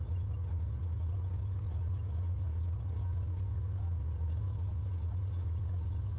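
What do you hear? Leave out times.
Tractor engine running steadily under load while pulling a square baler, heard from inside the cab as a deep, even hum that does not change.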